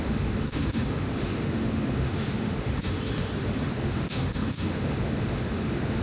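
Barber's thinning scissors snipping hair: short, crisp snips in small groups of two or three, with pauses between them.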